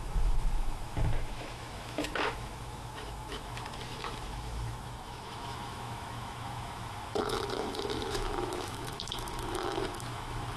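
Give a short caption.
Soft clunks and clicks of a dripper and glass server being handled and set on a coffee scale.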